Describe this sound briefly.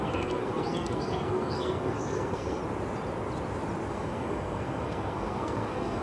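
Boeing 787-9 jet engines at takeoff power heard from a distance, a steady roar of noise that grows slowly louder as the airliner climbs away.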